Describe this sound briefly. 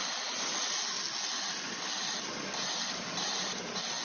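Lionel O-gauge model trains running on the layout: a steady mechanical whir of small motors and wheels on track.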